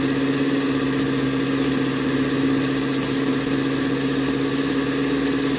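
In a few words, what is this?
blender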